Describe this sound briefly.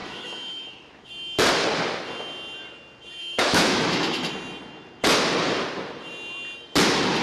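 A 16-shot aerial firework cake firing.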